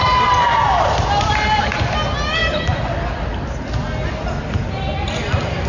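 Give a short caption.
Players and spectators calling out and cheering in a gymnasium, several voices overlapping with one falling shout, and a volleyball knocking on the hardwood floor a few times.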